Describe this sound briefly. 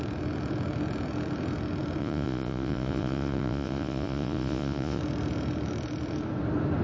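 Handheld laser welding machine running with a steady mechanical hum, and a high hiss from the welding gun while it welds a stainless-steel seam.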